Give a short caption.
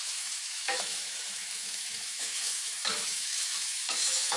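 Diced mushrooms sizzling in hot coconut oil in a stainless steel pan.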